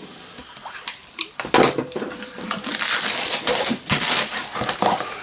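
Plastic shrink-wrap being torn and peeled off a board game box: irregular crinkling and crackling with sharp snaps, busiest about three seconds in.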